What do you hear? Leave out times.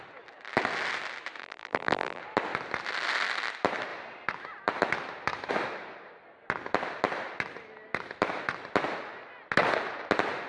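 Fireworks launched from ground tubes and bursting overhead.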